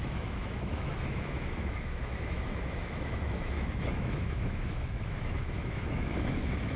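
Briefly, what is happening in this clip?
Car driving through city traffic: a steady low road and engine rumble with wind noise on the microphone.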